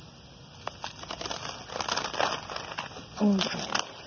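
Light rustling and a few small clicks of close handling, over a steady high-pitched drone of cicadas; a person's voice is heard briefly near the end.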